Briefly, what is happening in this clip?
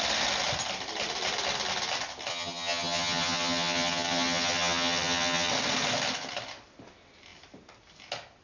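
Chaika-2 sewing machine running with its new metal gear pair meshing, on a test run after the gear was raised to enlarge the contact patch.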